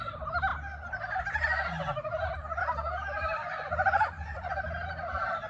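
Chorus of Dybowski's brown frogs giving their courtship (mating) calls: many rapid, pulsed croaks overlapping without pause.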